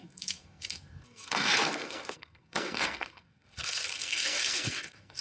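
Dry branches snapped by hand: several sharp cracks, with stretches of crackling and rustling twigs between them.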